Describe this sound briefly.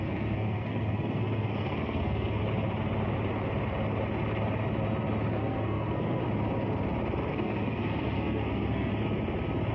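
Helicopter hovering at a distance, a steady drone of rotor and engine with a constant low hum.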